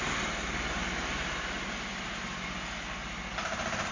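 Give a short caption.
Small engine on a portable band sawmill running steadily under load while the band saw blade cuts lengthwise through a log.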